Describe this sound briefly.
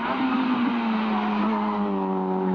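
Rally car engines revving hard on a stage, the pitch climbing and dropping over and over as the drivers change gear and lift for corners.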